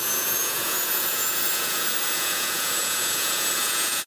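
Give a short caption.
Small gas-turbine engine of a large radio-controlled model jet running, a steady rushing roar with a high whine.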